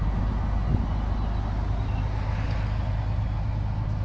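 Heavy truck's diesel engine running steadily under way, with road noise, heard from inside the cab: a low, even drone.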